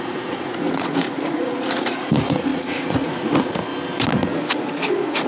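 Plastic fidget toys being handled, knocking and rattling together in scattered clicks, with two louder clattering bursts about two and four seconds in.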